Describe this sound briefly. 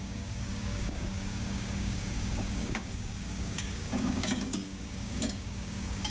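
Steady low machine hum with scattered light metal clicks and knocks as steel plates and a hex socket are set on a press bed, made ready to press out a fan-motor bearing.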